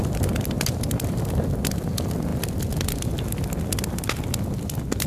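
Steady low rumble with scattered crackles and pops, one sharper pop about four seconds in.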